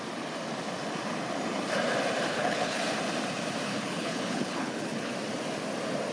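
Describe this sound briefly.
Heavy shore-break surf.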